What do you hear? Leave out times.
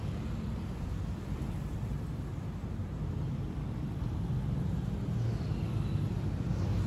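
Road traffic: car and bus engines running steadily.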